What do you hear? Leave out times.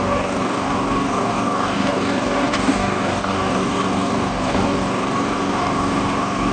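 Small gas engine of a towable mini backhoe running steadily while it digs. A higher whine comes in briefly a few times as the boom and bucket hydraulics are worked, with a few sharp knocks.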